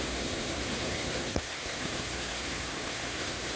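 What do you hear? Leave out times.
Steady rain falling on shallow muddy floodwater, with a handful of sharp, loud taps from drops landing close by.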